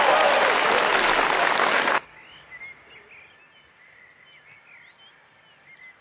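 Crowd cheering and applauding, cut off suddenly about two seconds in. Then quiet outdoor ambience with faint birds chirping.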